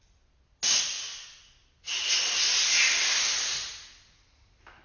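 Two blasts of hissing pressurised spray, as used to blow or wash off hydraulic-cylinder parts. The first is short and sudden and fades out; the second is steady for nearly two seconds, then tails off.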